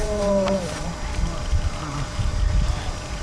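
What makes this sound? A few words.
voice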